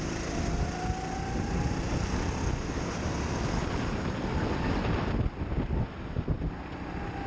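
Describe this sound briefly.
Racing go-kart engine heard from the kart itself, running hard under heavy wind buffeting on the microphone. The engine note rises and falls with the revs through the corners.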